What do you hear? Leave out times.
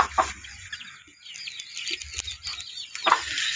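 Chickens clucking.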